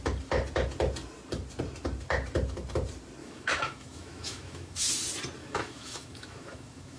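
A black ink pad tapped repeatedly onto a clear photopolymer stamp to ink it: light, quick taps, about four a second, for about three seconds. Then a click and, about four and a half seconds in, a short rustle of paper being moved.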